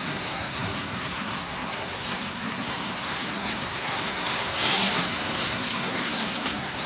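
Steady monsoon rain falling and pattering on wet concrete, briefly louder about four and a half seconds in.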